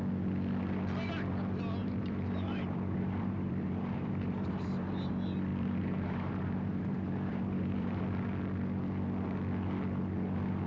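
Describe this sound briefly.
Steady engine drone heard from inside a vehicle's cabin, unbroken and even in level, with brief voice sounds over it now and then.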